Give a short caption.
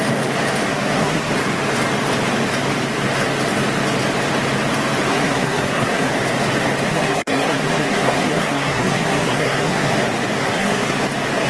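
Helicopter in flight heard from inside the cabin: engine and rotors running with a loud, even drone and a constant low hum.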